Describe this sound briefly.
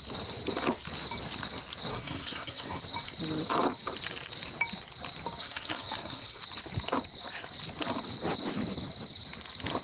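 Crickets chirping in a steady, high, unbroken trill. Over it come scattered soft clicks and knocks from a hand mixing food in a bowl.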